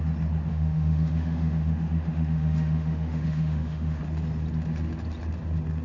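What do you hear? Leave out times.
Small fire of paper and dry tinder burning, with a few faint crackles, over a steady low mechanical hum.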